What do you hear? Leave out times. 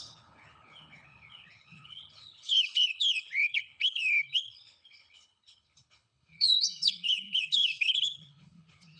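Oriental magpie-robin singing.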